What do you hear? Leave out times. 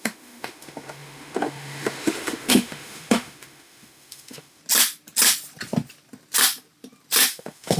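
Cordless caulking gun whirring steadily while it pushes out construction adhesive, in three runs.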